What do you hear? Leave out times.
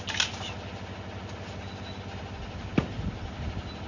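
A steady low mechanical hum with a fast, even pulsing, like a small motor running.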